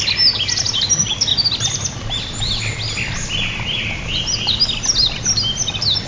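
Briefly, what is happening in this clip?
Yellow-throated bunting singing.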